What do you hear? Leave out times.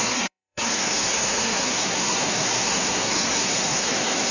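Loud, steady factory-floor noise from bottling-line machinery and fans running.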